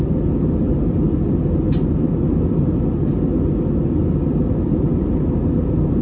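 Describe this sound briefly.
Steady cabin drone of an Airbus A320neo in the climb: its Pratt & Whitney PW1100G geared turbofans and the airflow over the fuselage make an even low rumble, heard from a seat beside the wing.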